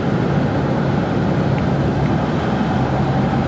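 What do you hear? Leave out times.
Inside a Cessna 172's cabin: the engine and propeller running at low power with steady wind noise through the landing and rollout.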